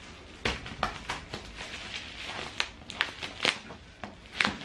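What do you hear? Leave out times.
Plastic bubble wrap rustling and crinkling as it is pulled off a cardboard box.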